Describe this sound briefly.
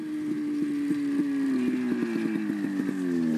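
Turbocharged Ski-Doo Summit 800 snowmobile with its Rotax 800R two-stroke twin running.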